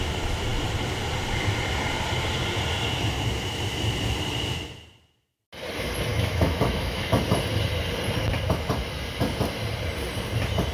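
A train running on rails with a low rumble and a steady high whine, fading out about four and a half seconds in. After a moment of silence a train comes in again with a rumble and irregular clacks and rattles from the wheels and cars.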